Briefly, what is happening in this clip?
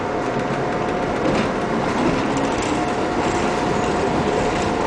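New York City Subway #7 train heard from inside the car as it runs through a tunnel.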